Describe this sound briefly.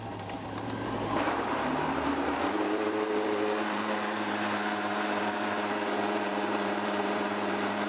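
Personal bullet-style blender motor running, blending water, oil, sugar, eggs and salt into a creamy liquid.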